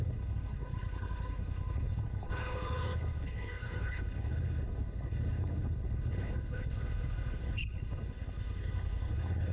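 Vehicle horns honking in city traffic, a long blast about two and a half seconds in and a shorter one about six and a half seconds in, over the steady low rumble of a motorcycle's engine and road noise.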